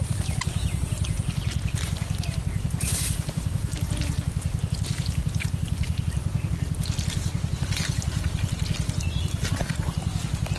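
Wet rustling and crackling of hands picking fish and weeds out of a muddy nylon cast net, with soft scattered clicks and squelches, over a steady low pulsing hum.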